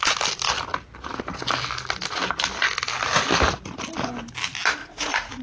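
Plastic toy packaging crinkling and tearing as it is pulled open by hand, in bursts of crackling with sharp snaps.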